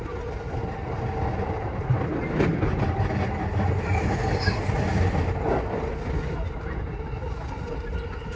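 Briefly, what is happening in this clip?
E233 series electric train running on the Chuo Line: a whine that slowly rises and falls in pitch over the rumble of the wheels on the rails, with scattered clicks from the track.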